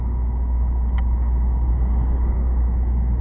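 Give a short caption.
Road traffic on a city street.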